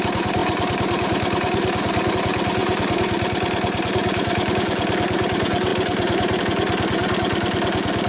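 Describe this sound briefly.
Old single-cylinder diesel engine running steadily while it drives an irrigation water pump, with a fast, even beat, running smoothly.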